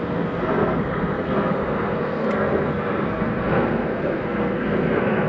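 Jet engines of a twin-engine Airbus airliner passing overhead at climb power after a go-around: a steady, loud rushing noise with a faint steady hum underneath.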